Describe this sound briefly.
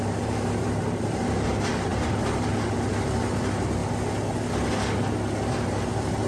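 Plastic film grinder running with a steady hum, its rotor blades cutting against the stationary blades, with irregular crackles as plastic film and bags are fed in and shredded.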